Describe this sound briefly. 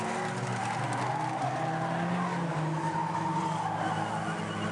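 Engines of several banger-racing cars running together in a race, a dense steady din whose pitches rise and fall as the cars lap.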